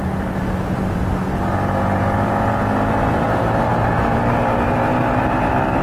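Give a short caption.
Yamaha MT-15's 155 cc single-cylinder engine heard from the rider's seat at road speed, under heavy wind rush on the microphone.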